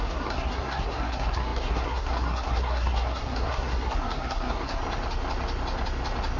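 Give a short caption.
Lifeboat's small diesel engine running steadily with a rapid, even knocking beat, just started from cold after glow-plug preheating.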